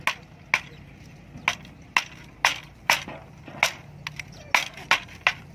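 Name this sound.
mallet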